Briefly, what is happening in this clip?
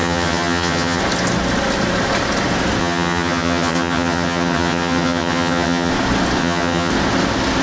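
Toshiba BTD13 CNC horizontal boring mill running.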